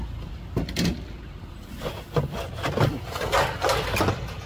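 Handling noise from a handheld phone camera being moved about: a handful of irregular light knocks and rubs.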